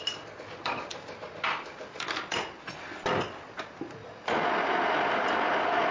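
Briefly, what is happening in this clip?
Metal clinks and knocks as a drill chuck is set up in a metal lathe's tailstock.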